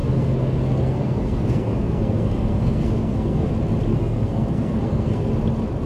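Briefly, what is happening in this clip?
Steady drive-by road noise of a vehicle travelling on a snow-covered highway.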